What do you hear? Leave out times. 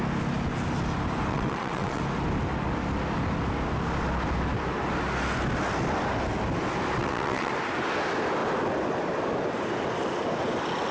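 Constant loud road traffic on a highway close by.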